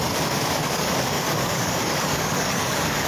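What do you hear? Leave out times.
Small waterfall on a rain-swollen stream, white water pouring over rock.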